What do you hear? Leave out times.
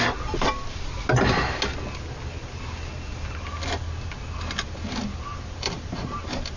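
Makita cordless drill drilling into a wooden board in three runs, each winding up to a steady high whine. After the drilling stops, scattered knocks and clunks as the pump is moved about on the wooden boards.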